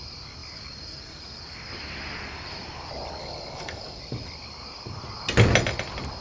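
Steady chirring of night insects, with a small knock about four seconds in and then a loud wooden bang and clatter about five seconds in from the cabin's door.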